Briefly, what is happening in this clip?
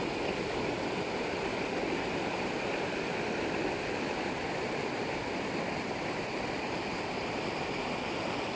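Rocky mountain stream cascading over boulders and a small waterfall: a steady rush of water.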